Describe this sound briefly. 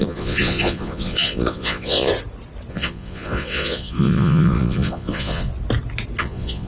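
People slurping and chewing instant ramen noodles.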